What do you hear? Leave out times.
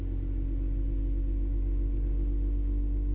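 Inside a moving MAZ-203 city bus: the engine and drivetrain running with a deep, steady rumble and a hum whose pitch slowly rises and falls as the bus speeds up and slows.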